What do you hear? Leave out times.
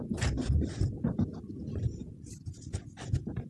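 A low steady hum.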